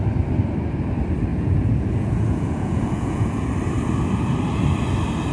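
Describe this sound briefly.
Ocean surf breaking and washing up over the sand, with wind buffeting the microphone as a low rumble.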